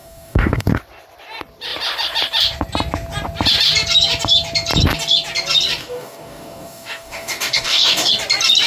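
Zebra finches calling: rapid buzzy chatter from about one and a half to five and a half seconds in and again near the end. A few sharp thumps come early and about four and a half seconds in.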